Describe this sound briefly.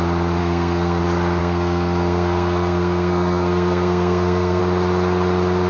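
Mazda MX-5's inline-four engine through its stock exhaust.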